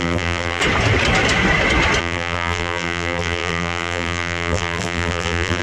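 Miniature train running along its track: a steady low engine rumble under running noise, with frequent short clicks from the wheels and a faint steady high whine.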